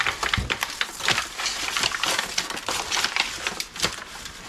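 Dense, irregular crinkling and crackling of hands seasoning and turning raw turkey carcass pieces, thinning out near the end.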